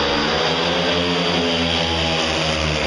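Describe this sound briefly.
Speedway bikes' 500 cc single-cylinder methanol engines racing together round the track, loud and steady; their pitch dips just as the riders enter the bend.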